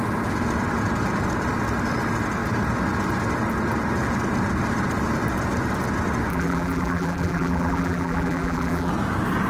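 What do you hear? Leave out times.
Steady road and engine noise of a moving car heard from inside the cabin.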